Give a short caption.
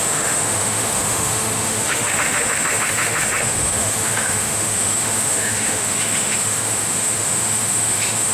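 Nature ambience: a steady high insect drone over an even hiss.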